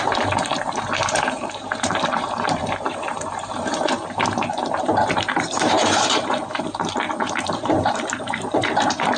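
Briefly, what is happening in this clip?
Thick chanterelle and vegetable stew simmering in an enamel pot, a continuous faint crackle of small popping bubbles. A few sharper clicks stand out.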